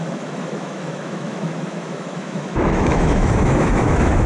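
Shallow, fast stream rushing and splashing over rocks, a steady hiss of running water. About three seconds in, it abruptly gets much louder and fuller, with a deep rumble added.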